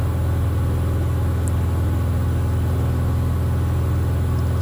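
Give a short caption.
Cockpit of a Cirrus SR20 in flight: a steady, low drone from its piston engine and propeller, unchanging in pitch and level.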